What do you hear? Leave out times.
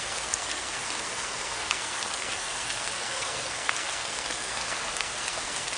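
Recorded soundscape of steady falling rain: an even hiss with scattered drops ticking.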